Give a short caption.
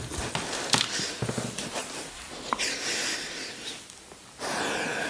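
A person breathing audibly through nose and mouth during vigorous movement, with soft thuds of bare feet and body landing on a yoga mat over a wooden floor.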